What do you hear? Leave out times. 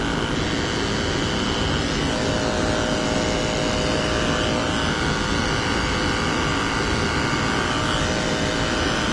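Andis Super 2-speed electric dog clipper fitted with a #15 blade, running steadily as it shaves the hair off a poodle's feet.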